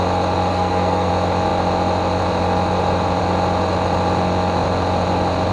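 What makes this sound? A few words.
motorcycle engine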